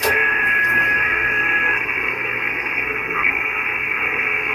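HF ham transceiver (Icom IC-7300) receiving on the 15 m band, its speaker giving out band-limited static hiss. A click comes just after the start, and the hiss steps up in level. A steady whistle from a carrier follows for about two seconds.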